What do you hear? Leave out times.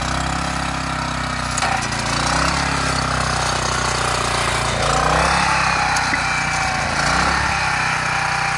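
Mitsubishi GM132 4 hp single-cylinder OHV petrol engine on a walk-behind mini reaper, running steadily.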